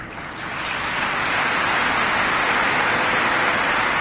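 Audience applause that swells over about the first second and then holds steady.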